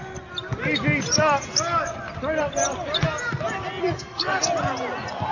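Live basketball court sound: a ball dribbling on the hardwood floor with scattered sharp bounces, and sneakers squeaking in short rising-and-falling chirps as players cut and shuffle. Faint shouts from the players come in among them.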